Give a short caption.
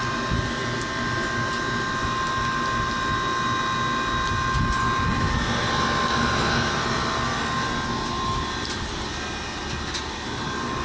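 Commercial air-conditioning and refrigeration condensing units running: a steady rush of condenser fans over a low compressor hum, with a thin steady whine.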